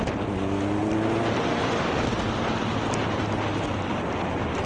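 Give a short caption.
Motorcycle engine accelerating.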